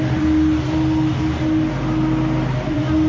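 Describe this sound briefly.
Gas-powered leaf blowers running steadily, a Ferris FB2000 stand-on blower and a backpack blower, making a continuous engine drone with a steady high whine over it.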